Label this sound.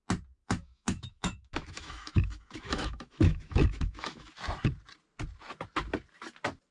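hand saw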